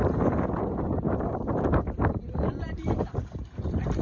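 Wind buffeting the microphone on a small boat at sea, with people's voices over it.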